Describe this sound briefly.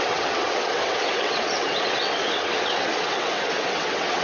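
Shallow river water running fast over rocks and stones: a steady, even rushing with no let-up.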